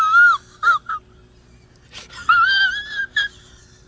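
A man's high-pitched, wavering whimpering wail, as in comic crying. It comes in two stretches with a couple of short squeaks between them, and the second stretch rises and then holds.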